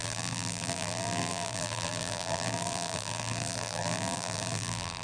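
KAVI 541 brush cutter's 41.5 cc two-stroke engine running at high revs while cutting dense weeds. Its pitch dips and recovers about twice a second as the load comes on and off. About five seconds in the throttle is let off, and the engine drops to a lower, quieter speed.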